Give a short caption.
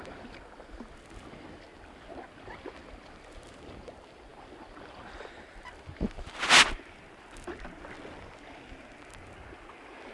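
Fast white water rushing and churning around a kayak, with repeated small splashes of paddle strokes.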